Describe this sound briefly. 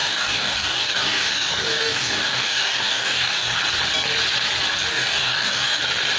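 Chicken liver deep-frying in hot oil.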